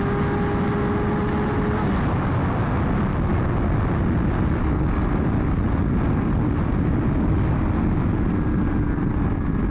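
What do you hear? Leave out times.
Kawasaki Ninja H2's supercharged inline-four pulling hard at full throttle through the gears.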